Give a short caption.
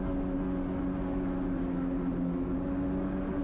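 Jet ski engine running under way over a steady rushing noise.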